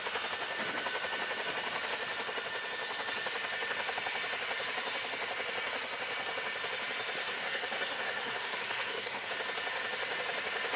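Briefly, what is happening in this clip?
Boeing CH-47 Chinook tandem-rotor helicopter running on the ground with both rotors turning: a steady, loud rush of rotor and engine noise under a constant high turbine whine.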